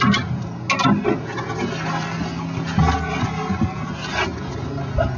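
Footsteps and knocks on a wooden deck and stairway: two sharp knocks about a quarter second and a second in, then lighter scuffing steps.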